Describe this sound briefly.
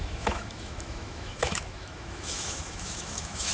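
Double bit axe chopping into a small log on a wooden stump.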